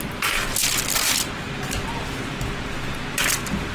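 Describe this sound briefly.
Chicken pieces and garlic butter sauce sizzling in a pan while being stirred with a wooden spatula, which scrapes and knocks against the pan now and then.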